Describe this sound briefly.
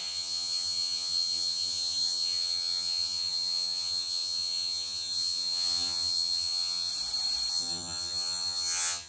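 CNC gantry plasma cutter's torch cutting steel plate.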